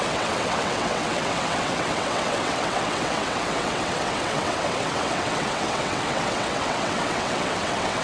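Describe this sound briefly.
Water rushing down a mountain waterfall in a steady, loud rush.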